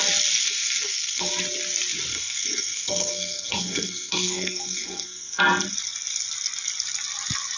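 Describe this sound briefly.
Blended chili paste sizzling as it is poured into hot oil with frying sliced onions in a wok.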